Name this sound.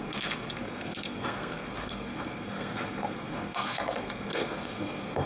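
stamping supplies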